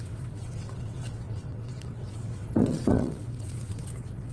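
Two dull thumps about a third of a second apart, a little under three seconds in, as chopped green peppers are tipped from a bowl into a clay pot, over a steady low hum.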